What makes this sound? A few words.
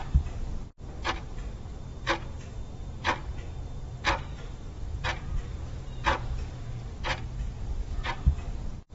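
clock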